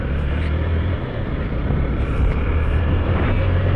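Motorcycle riding along at a steady speed: a continuous low engine drone under a haze of road noise.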